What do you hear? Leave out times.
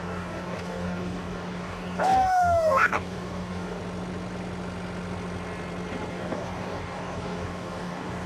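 Portable band sawmill's engine idling steadily with a constant low hum.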